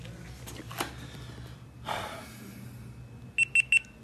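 GoPro Hero 8 Black action camera giving three quick high beeps as it powers on. A click about a second in and a brief rustle of handling come before the beeps.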